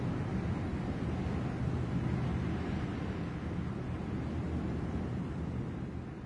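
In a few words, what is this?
ocean waves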